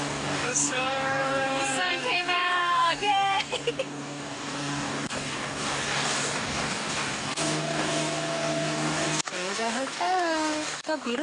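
Motorboat engine running with a steady low drone under a constant rush of water and wind as the boat cruises over the lake. A voice sounds in drawn-out, held tones about half a second in.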